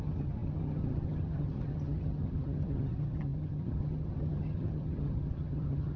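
Airbus A321 jet engines at takeoff-climb thrust heard inside the cabin, a loud steady roar of engine and rushing-air noise with a faint steady tone running through it.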